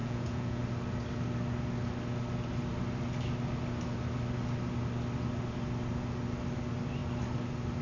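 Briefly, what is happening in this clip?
Steady machine hum, low and even, with a few faint ticks scattered through it.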